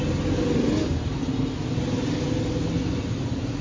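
Steady low background rumble, with a brief high tone right at the start.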